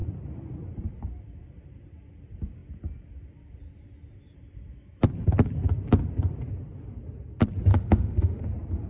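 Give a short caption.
Aerial firework shells exploding in three volleys of several sharp bangs in quick succession.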